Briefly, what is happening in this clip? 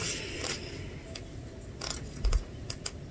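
Pages of a book being leafed through: faint paper rustles and a few light clicks.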